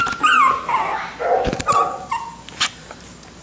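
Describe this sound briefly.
Maltipoo puppies whining and yipping: a string of short high-pitched whines, some falling in pitch.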